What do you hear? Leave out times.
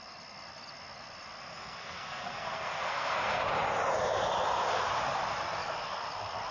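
A vehicle passes by.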